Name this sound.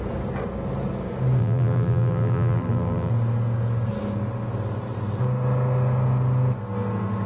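stepper motor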